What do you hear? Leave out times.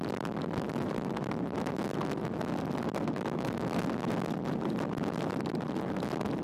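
Wind buffeting the microphone of a moving mountain bike, mixed with tyres rolling over a dirt trail.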